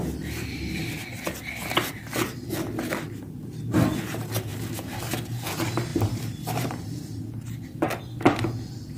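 Metal spoon stirring soft flour dough in a plastic tray: faint scraping with irregular light knocks of the spoon against the tray, over a low steady hum.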